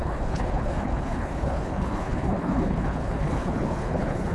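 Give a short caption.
Steady wind rumble on the microphone, strongest in the low end.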